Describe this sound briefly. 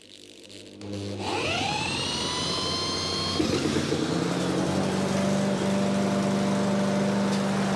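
A high-speed drill spins up with a rising whine, cranking a Mountfield lawnmower's petrol engine, which has a broken pull cord.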